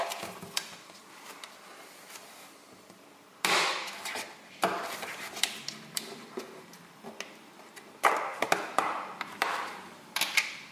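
A plastic ice cream tub being opened by hand: the lid and the seal over the ice cream crinkle and rustle as they are handled and peeled off, in several bursts with sharp clicks of plastic between them.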